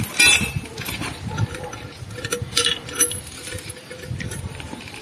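Steel wheel-hub parts and pins of a walk-behind tractor clinking and knocking together as they are handled and fitted: a few sharp metallic clinks with a short ring, the loudest about half a second in and near three seconds in.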